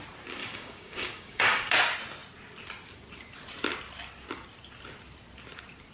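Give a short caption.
Mouth-close chewing of crunchy dry granola-style cereal (almonds, whole-grain flakes and pumpkin seeds), a scatter of small crackling crunches.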